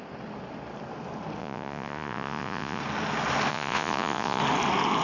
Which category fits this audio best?
Soundscapes > Urban